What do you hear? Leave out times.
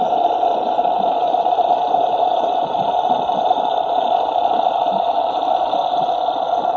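Underwater ambient noise as heard by a submerged action camera resting on the sea floor: a steady muffled hiss with faint, irregular low crackles.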